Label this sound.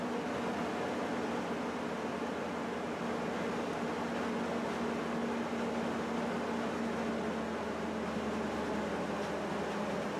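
truck engine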